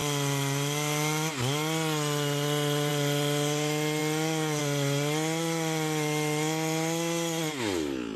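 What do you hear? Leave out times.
Muffler-modded big-bore clone chainsaw with a 90 cm bar, running at full throttle through a large hardwood log, its note wavering under load.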